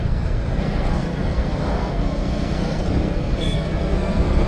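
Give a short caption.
Steady ride noise from a motorcycle on the move: a low engine hum mixed with wind rushing over the microphone.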